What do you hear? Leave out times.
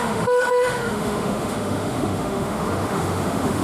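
Heavy diesel trucks running on a wet, pitted road.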